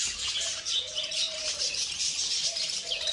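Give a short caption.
A flock of budgerigars chattering and chirping nonstop, a dense twittering of many birds at once.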